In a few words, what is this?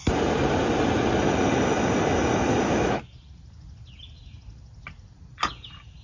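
propane torch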